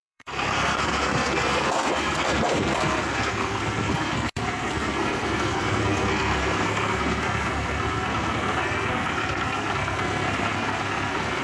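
Heavy diesel vehicle engine idling steadily, with a patch of knocking and rattling about one and a half to two and a half seconds in.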